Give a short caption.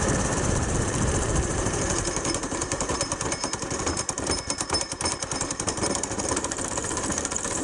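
Go-kart's Predator single-cylinder engine running steadily while under way.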